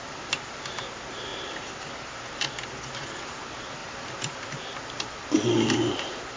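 Sparse faint clicks and light metal taps of a small screwdriver and screw being worked into the presser bar bracket of a Singer 353 sewing machine, the screw not yet catching. A short louder low hum comes about five and a half seconds in.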